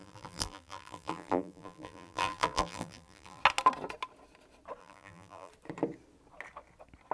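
Light clicks and scrapes of small plastic wiring plugs being prised apart with a small flat-blade screwdriver and handled, at irregular moments.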